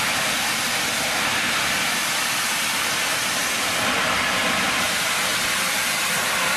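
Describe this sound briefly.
Steam locomotive letting off steam: a loud, steady hiss with no exhaust beats.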